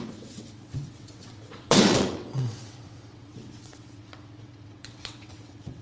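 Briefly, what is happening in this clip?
Hands unpacking a trading-card box: knocks and clicks of a metal tin and a cardboard card box being handled on a desk mat.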